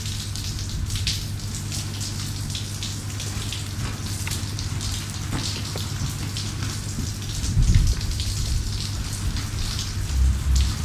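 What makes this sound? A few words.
rain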